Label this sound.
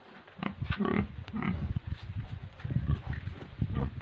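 pig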